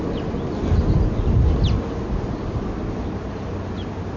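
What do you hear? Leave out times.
A colony of honey bees humming steadily on an open brood frame held out of the hive.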